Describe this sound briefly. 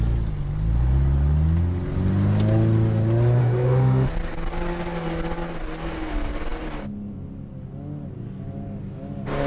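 Suzuki Samurai's small four-cylinder engine revving under load as it climbs a soft sand hill.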